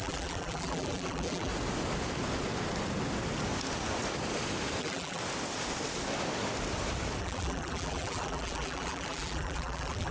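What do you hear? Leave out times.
Sea surf breaking and washing around shore rocks in a steady rush.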